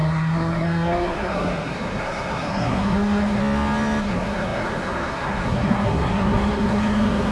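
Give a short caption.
Several endurance racing cars, LMP2 prototypes and GTE cars, running at full throttle one after another with hard cuts between them. Each engine note climbs through the revs and drops sharply at the gear shifts.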